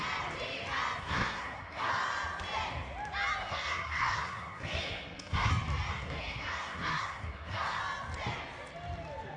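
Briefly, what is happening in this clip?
A cheerleading squad shouting a chant in unison, in short rhythmic bursts, over crowd noise in a gymnasium.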